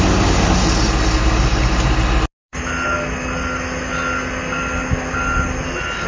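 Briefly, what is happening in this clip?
Heavy diesel engine of a Volvo motor grader running loud and steady while its reversing alarm beeps at an even pace.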